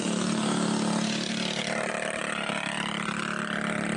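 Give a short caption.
Mini bike engines running.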